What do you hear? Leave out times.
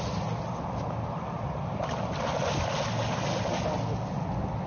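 Steady wind and sea noise: wind buffeting the microphone over the wash of waves, with no distinct events.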